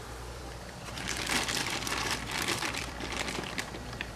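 Plastic bag of carrot chips crinkling as it is handled: an irregular rustle starting about a second in and fading out near the end.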